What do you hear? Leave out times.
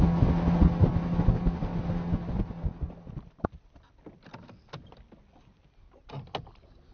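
Boat's outboard motor accelerating.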